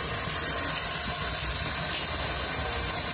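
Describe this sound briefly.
Steady sizzling hiss from sirloin roasting on a gas grill's rotisserie over lit burners, with a few faint pops scattered through it.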